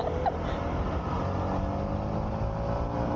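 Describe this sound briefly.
Single-cylinder sport motorcycle engine pulling up through the revs as the bike speeds up.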